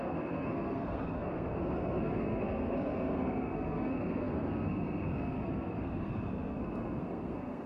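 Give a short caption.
Rockwell B-1B Lancer's four General Electric F101 turbofans in full afterburner on the takeoff climb-out.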